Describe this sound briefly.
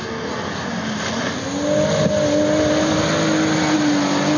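Off-road 4x4 engines revving hard through deep mud, the pitch rising and falling again and again, across several edited shots that change abruptly.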